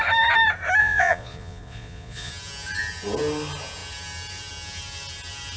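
A rooster crowing, a loud run of stepping notes lasting about a second and a half, marking the early morning. From about two seconds in, the steady buzz of an electric shaver.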